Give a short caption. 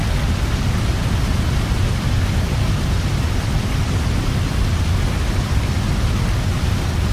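Heavy rain falling steadily: a loud, even rushing noise with a strong low rumble.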